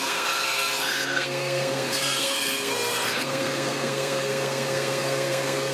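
Table saw with a dado blade stack running with a steady whine while half-inch dados are cut in cherry boards. There are two cutting passes, one ending about a second in and another about two seconds later. After that the blade spins free.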